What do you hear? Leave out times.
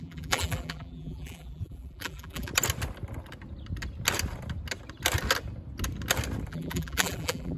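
Taotao Pony50's 50cc GY6 (139QMB) four-stroke engine being cranked over again and again without catching: a run of sharp clicks and knocks over a low hum. After months of sitting, fuel pressure still has to build before it will fire.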